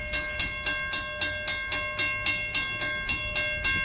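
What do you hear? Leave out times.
WCH mechanical railroad crossing bell ringing on, a rapid, even run of metallic strokes.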